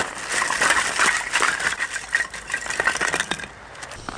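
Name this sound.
gas torch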